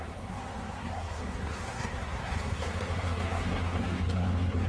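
Opel GT's four-cylinder engine running at a steady speed, growing louder as it goes.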